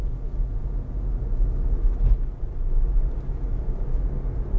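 Road and tyre rumble inside the cabin of a Tesla Model Y driving along at speed, with no engine note. A faint steady buzz runs underneath: the battery preconditioning on the way to a Supercharger.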